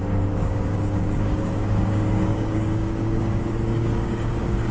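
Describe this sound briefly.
A 1978 Kawasaki KZ1000's inline-four engine is heard from the saddle, accelerating with its pitch climbing.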